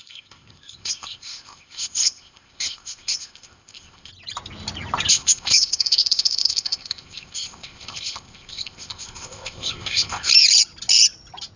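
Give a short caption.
Peach-faced lovebirds chirping and squawking: short, shrill calls given singly and in quick runs.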